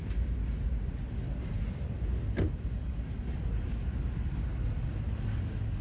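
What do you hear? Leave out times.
Double-stack intermodal well cars rolling past: a steady, loud low rumble of steel wheels on rail.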